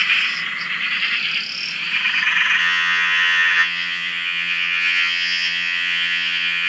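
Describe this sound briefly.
Chorus of frogs calling: many fast-pulsed, trilling calls overlapping without pause.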